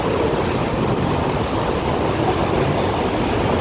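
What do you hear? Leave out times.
Steady hum of city traffic, an even wash of engine and tyre noise with no single vehicle standing out.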